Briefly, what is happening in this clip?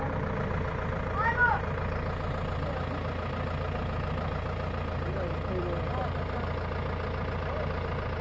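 Mahindra Bolero SUV engine revving in repeated surges.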